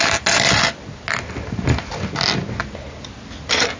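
A handful of small plastic Lego blaster pieces clattering down onto a table among loose Lego bricks: two short rattles in the first second, then a few light clicks as pieces are shifted.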